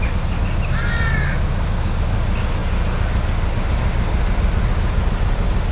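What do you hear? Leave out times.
Car engine running as the car moves slowly.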